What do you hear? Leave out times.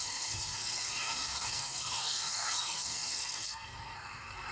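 Belt sander grinding a steel blade: a loud, even abrasive hiss in two long passes while the blade is pressed to the belt.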